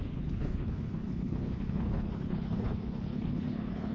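Motorcycle engine running steadily under way, with wind and road noise, in light city traffic.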